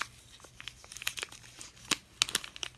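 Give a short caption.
Close-up handling noise.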